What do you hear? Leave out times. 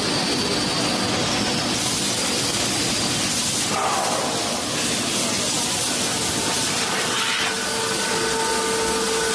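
Steady rushing of air and machine hum from a chiller-dehumidifier blowing cold air through a duct into a chocolate coating pan.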